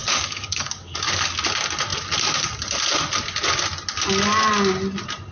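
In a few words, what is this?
plastic packet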